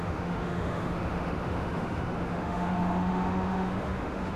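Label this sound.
boat engine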